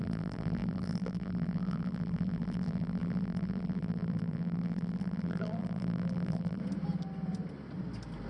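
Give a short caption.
Camper van driving, heard from inside the cab: a steady low engine drone with tyre noise on a wet road.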